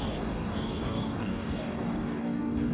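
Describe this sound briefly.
Motorcycle riding at road speed, with wind buffeting the camera microphone over the engine.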